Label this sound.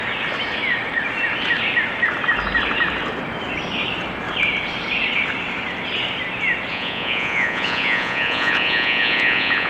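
wild turkey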